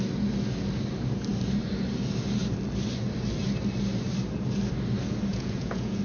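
Soft, repeated swishing of a damp gauze pad wiped across the skin of a face, over a steady low hum.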